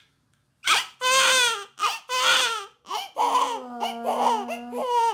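Newborn baby crying: two short cries, then a run of loud wails from about half a second in.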